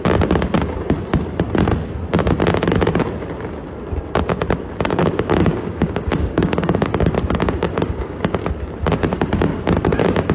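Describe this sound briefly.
Aerial fireworks display: a rapid, continuous barrage of shell bursts and crackling.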